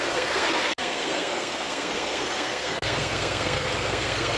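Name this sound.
stream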